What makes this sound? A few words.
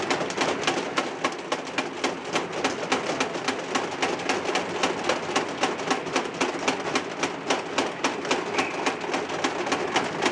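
knocking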